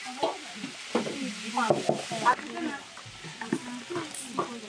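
Stirring and scraping in a large aluminium cooking pot of steaming taro, with a sizzling hiss from the cooking. Voices talk in the background.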